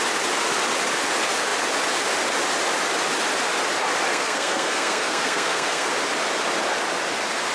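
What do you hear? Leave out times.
Rushing water from a stream, a steady even rush.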